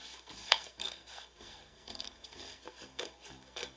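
Heavy cardstock being bent and folded by hand: rubbing and crinkling of stiff paper, with several sharp crackles as it creases, the loudest under a second in.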